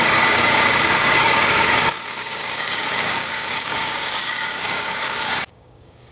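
Belt sander running with a Delrin screwdriver-handle scale being sanded on the belt: a loud, steady noise that turns thinner and hissier about two seconds in and stops abruptly near the end.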